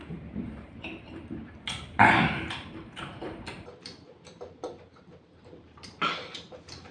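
Close-miked chewing and wet mouth clicks of a person eating spicy food, with two louder mouth sounds about one and a half and five and a half seconds in.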